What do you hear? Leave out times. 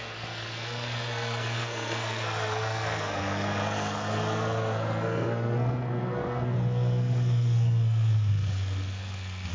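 Off-road SUVs driving slowly up a snow-covered track: their engines run at low, steady revs and their tyres hiss through the snow.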